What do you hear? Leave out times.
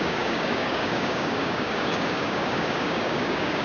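Steady rush of the Bhote Koshi's whitewater rapids in the gorge below, an even roar with no pitch.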